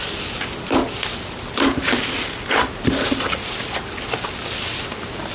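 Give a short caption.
Hands stretching, squishing and folding a cloud slime.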